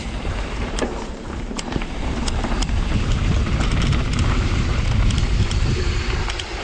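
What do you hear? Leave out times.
Mountain bike riding down a dirt trail: wind rushing over the camera microphone in gusts, with tyres crunching on the ground and the bike clattering over bumps in many short knocks.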